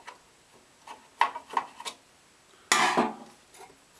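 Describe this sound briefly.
Screwdriver clicking and scraping on the screws of a blower's metal cover plate, with clinks and scrapes of the plate against its plastic housing as it is worked loose. The handling comes in short stretches.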